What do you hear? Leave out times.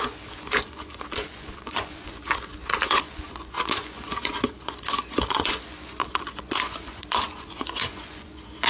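Hands kneading and stretching glossy slime, giving sharp clicking pops as air pockets burst.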